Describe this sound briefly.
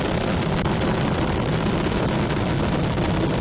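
Long March 2D rocket engines at liftoff and climb-out: a loud, steady rush of rocket exhaust noise with deep rumble, unbroken throughout.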